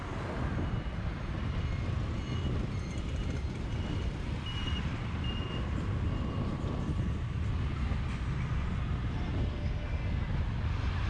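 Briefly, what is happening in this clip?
Motorcycle riding through busy town traffic, its engine and the wind making a steady low rumble on a bike-mounted action camera. Other vehicles pass, and horns toot briefly now and then.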